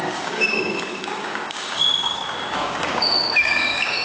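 A table tennis rally: a celluloid ball clicks off rubber-faced bats and bounces on the table. Each hit is a short, high ping, and the hits come quicker in the second half, with faint voices behind.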